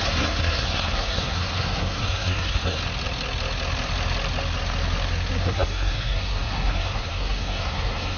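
Engine of a loaded flatbed pickup truck running at low speed as it drives past and pulls away, a steady low rumble.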